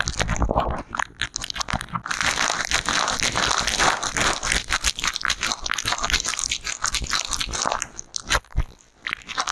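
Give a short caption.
Close-miked crunching and crackling from a thin stick pressing and scraping on small round props on a bubble-wrap sheet: a dense run of rapid crackles, heavier in a few stretches.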